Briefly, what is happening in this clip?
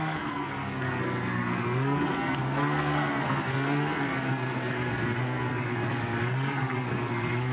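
Snowmobile engine heard up close from on board the sled, its pitch rising and falling again and again as the throttle is worked.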